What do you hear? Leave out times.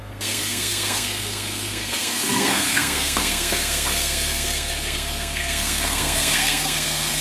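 A wall-mounted flush valve is pressed and the toilet flushes.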